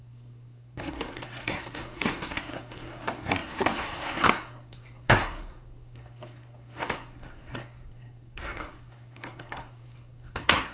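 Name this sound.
plastic packaging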